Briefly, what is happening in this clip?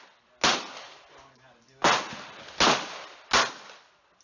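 Bersa Thunder 380 CC pistol firing .380 ACP rounds: about nine sharp shots at uneven spacing, some in quick pairs, each trailing a short echo. A few fainter shots come in between.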